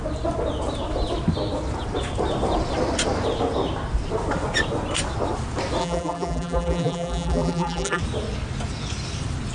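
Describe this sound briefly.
Bread dough being mixed and kneaded by hand in a metal basin: a few sharp clinks of metal early on.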